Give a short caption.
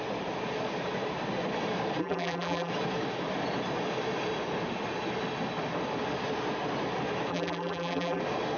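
Freight train of railroad tank cars rolling past at speed: steady rumble and clatter of wheels on the rails.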